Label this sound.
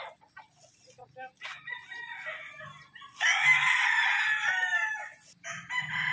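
rooster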